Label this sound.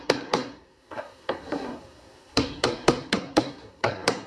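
hammer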